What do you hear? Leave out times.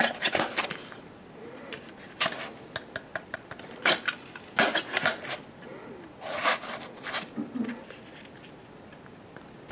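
Scattered plastic clicks and rattles from a toy Easter egg shooter being handled.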